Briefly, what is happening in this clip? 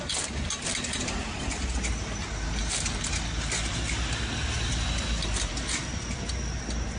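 Cars and a van driving across a level crossing, with a steady low traffic rumble.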